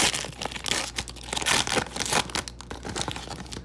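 Foil wrapper of a Panini Prestige football card pack crinkling and tearing as it is pulled open, in quick irregular bursts that stop near the end.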